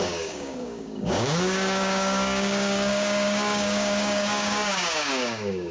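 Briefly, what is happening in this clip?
Chinese two-stroke chainsaw engine.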